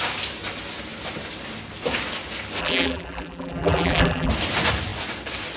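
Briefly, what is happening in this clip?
Kitchen cupboard doors and drawers being opened and shut during a rummage through the low cabinets, with a few sharp knocks and bangs.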